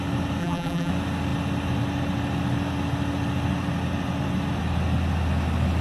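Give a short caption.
Caterpillar M325D MH wheeled material handler's diesel engine running steadily as it works the hydraulic boom up and down.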